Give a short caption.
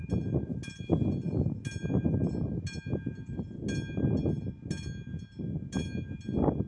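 Classic mechanical warning bell of an AŽD 71 level crossing ringing in rapid, evenly spaced strokes, over a low gusty rumble.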